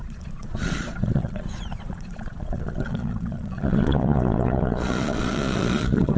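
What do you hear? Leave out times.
Scuba diver breathing through a regulator underwater.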